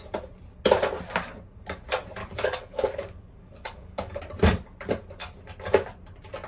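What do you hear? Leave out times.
Small hard objects being handled and set down, clicking and clattering irregularly, with a few sharper knocks among them.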